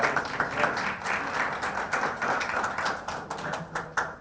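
A few people applauding, with quick, irregular hand claps that stop abruptly near the end.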